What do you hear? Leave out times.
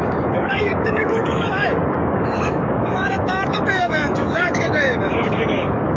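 Steady, heavy rushing noise of a glacier-burst flood of water, rock and debris surging down a mountain gorge.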